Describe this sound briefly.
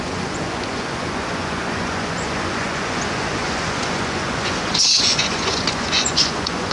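Steady wind noise from a blowing snowstorm.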